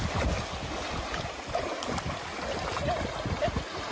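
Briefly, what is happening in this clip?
Legs wading and splashing through shallow, flowing river water, with wind buffeting the microphone in a steady low rumble.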